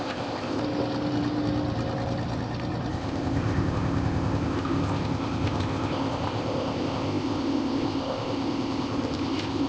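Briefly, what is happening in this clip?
A motor engine drones steadily in the background over a broad hiss.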